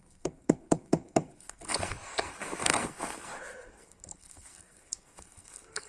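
Close handling noise: a quick run of five light taps about four a second, then a burst of rustling and knocks, fading to a few faint ticks.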